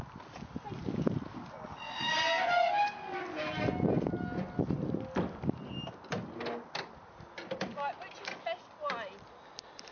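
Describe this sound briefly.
Horsebox ramp and rear door being pushed shut by hand.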